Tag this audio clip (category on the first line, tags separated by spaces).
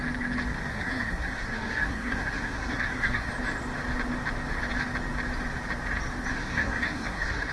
Soundscapes > Nature
soundscape Dendrophone field-recording sound-installation natural-soundscape raspberry-pi artistic-intervention phenological-recording nature weather-data alice-holt-forest modified-soundscape data-to-sound